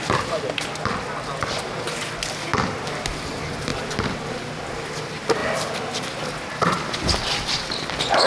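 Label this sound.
basketball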